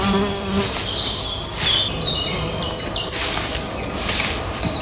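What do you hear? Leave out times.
Forest ambience.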